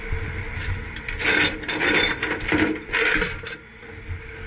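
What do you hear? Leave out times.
Steel tow chain and grab hook clinking and rattling against the flatbed's diamond-plate deck as the chain is hooked to a crashed car's front end.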